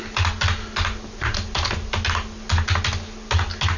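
Typing on a computer keyboard: an uneven run of quick key clicks as a word is typed out.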